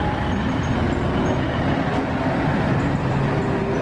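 Mitsubishi Fuso concrete mixer truck's diesel engine running steadily as the truck drives along a street.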